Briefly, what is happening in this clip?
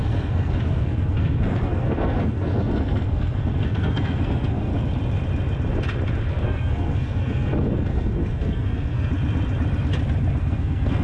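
Harley-Davidson Sportster's V-twin engine running steadily as the motorcycle rides along, a continuous low rumble with no revving up or down.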